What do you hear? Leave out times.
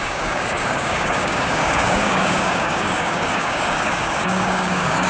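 Sea surf washing over a rocky shore.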